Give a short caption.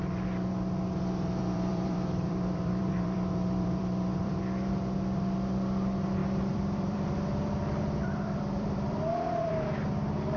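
Jet ski engine running at a steady cruising speed, its pitch holding even.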